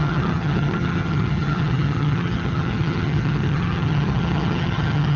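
A distant engine running: a faint, steady low hum with a thin, slightly wavering whine above it.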